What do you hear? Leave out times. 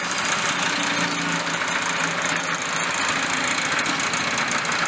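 Small petrol engine running steadily, driving the disc cutter of a palm sugar chopping machine as sugar blocks are pushed in and chopped into granules.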